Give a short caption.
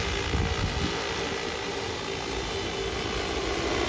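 Six-rotor agricultural spraying drone hovering and flying.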